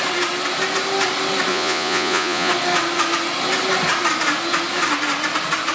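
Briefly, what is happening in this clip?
Vitamix high-speed blender running at full speed, very loud, grinding roasted almonds and cashews toward nut butter while the tamper pushes them into the blades. The mix is still at the crumbly coarse-meal stage.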